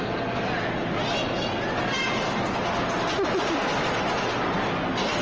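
Bumper cars running, a loud, steady rattling rumble with a few knocks from cars bumping. Riders' voices shout faintly over it.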